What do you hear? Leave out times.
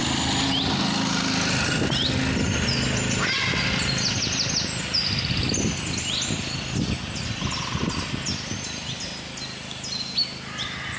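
Songbirds chirping over and over: short sharp calls and quick trills, against steady outdoor background noise.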